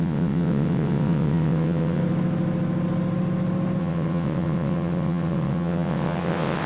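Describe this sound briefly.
An engine runs steadily.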